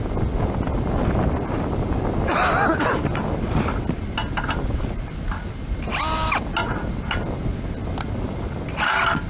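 Ice-fishing gear being handled on the ice: three short scraping, squeaking sounds, the loudest near the end.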